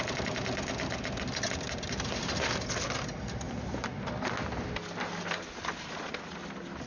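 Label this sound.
film projector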